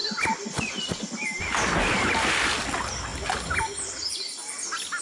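Birds chirping with short calls. Water splashes loudly through the middle, with a low rumble and a few sharp knocks.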